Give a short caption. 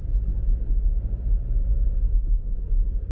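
A car driving, with a steady low rumble throughout.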